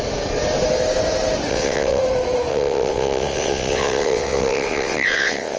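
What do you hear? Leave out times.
Onboard sound of an electric go-kart: the motor's whine rising and falling in pitch with speed through the corners, over road and tyre noise.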